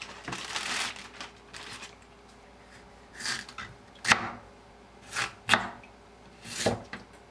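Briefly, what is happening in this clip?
Kitchen knife slicing a peeled Korean radish on a wooden cutting board.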